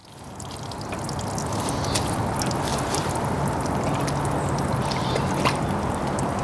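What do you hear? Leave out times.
Water splashing and trickling as stale pond water is scooped out of a plastic kiddie pool, over a steady outdoor hiss.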